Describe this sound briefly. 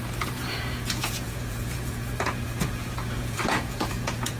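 Half-inch PVC pipes and tee fittings clicking and knocking as they are pushed together by hand.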